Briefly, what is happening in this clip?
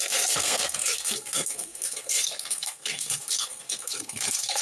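Kitchen work at the sink: dishes and utensils clattering and knocking, over stretches of running tap water that start and stop.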